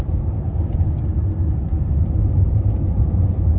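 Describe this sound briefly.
Steady road and engine rumble heard from inside a car cabin while the car cruises along a country road.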